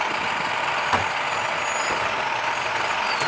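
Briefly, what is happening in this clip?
Side-loading garbage truck running steadily while stopped, a continuous mechanical drone with a few light knocks.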